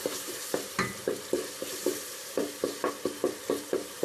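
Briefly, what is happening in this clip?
Chopped tomatoes frying in hot oil with onions in an aluminium pot, sizzling steadily.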